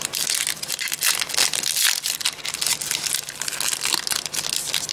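Foil Yu-Gi-Oh! booster pack wrapper crinkling and crackling as it is handled, mixed with cards being gathered and stacked: a dense run of irregular crackles, loudest about one to one and a half seconds in.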